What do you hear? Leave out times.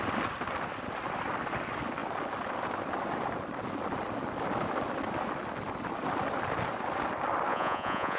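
Wind rushing and buffeting over the microphone of a phone carried along a highway at speed in a moving vehicle, mixed with road noise. The noise is loud and surges unevenly, with no clear engine note.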